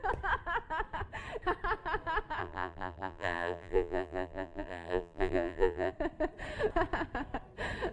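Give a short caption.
People laughing heartily: long runs of rapid ha-ha pulses that slide down in pitch, one outburst following another.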